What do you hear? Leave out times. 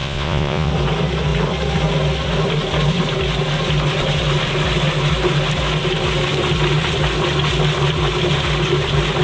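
Yardbird drum chicken plucker running, its spinning floor tumbling scalded chickens against the rubber fingers while a hose sprays water into the drum: a steady motor hum with a churning, wet rush.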